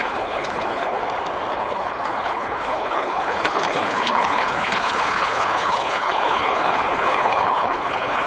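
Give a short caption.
Model train running along its track, heard from the camera riding on it: a steady rumble and whir of wheels and motor.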